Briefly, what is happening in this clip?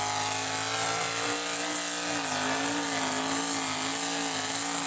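Mud truck engine revving high and held near wide open.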